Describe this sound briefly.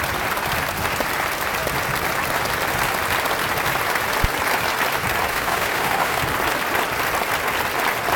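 A theatre audience applauding steadily.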